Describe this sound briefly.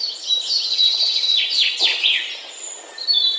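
Songbirds chirping and singing: a busy run of high chirps and several quick falling notes.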